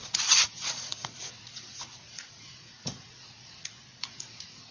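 Camera handling noise: the camera rubbing and knocking against a cloth shirt. A burst of rustling about half a second in is followed by scattered small clicks and one dull knock about three seconds in.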